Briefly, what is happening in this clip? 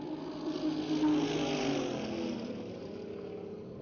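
Turbocharged speedboat engine running at speed on the water.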